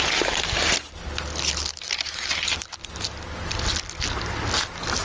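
Plastic release film crinkling and crackling as it is pulled back and handled on a roll of self-adhering ice and water shield membrane, with irregular short crackles and tearing sounds.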